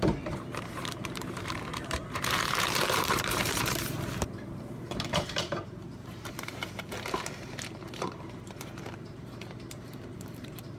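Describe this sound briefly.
Plastic zip-top bag of pudding crinkling as it is handled, in two spells of rustling, with a few sharp knocks.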